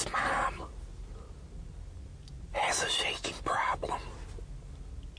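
A man's soft, whispery speech in two short stretches, one at the start and one about two and a half seconds in, over a faint steady low hum.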